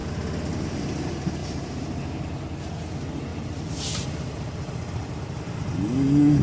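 Semi-truck's diesel engine running steadily, a low rumble heard from inside the cab. A short hiss about four seconds in, and near the end a brief pitched sound that rises and falls.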